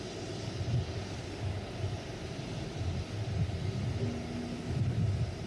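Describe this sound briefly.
Outdoor field audio from the landing site.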